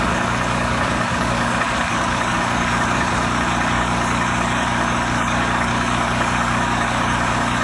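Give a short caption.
Renault T 460 truck's 11-litre straight-six diesel idling steadily.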